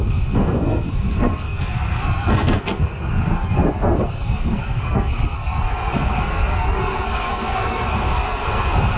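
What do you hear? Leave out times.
Wind rushing over the action camera's microphone and road-bike tyres rolling on asphalt at about 30 km/h: a steady, loud rush with occasional short knocks from bumps in the path.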